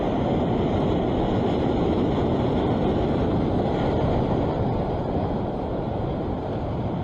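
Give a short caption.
Sea surf washing over a rock ledge: a steady rush of breaking waves and foam, swelling and easing. Wind buffets the microphone.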